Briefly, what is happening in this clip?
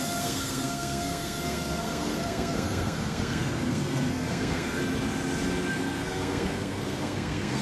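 Greater Anglia locomotive-hauled passenger train of coaches with a Class 90 electric locomotive rolling slowly through the platform, the wheels rumbling and clacking over the rail joints with high wheel squeal coming and going.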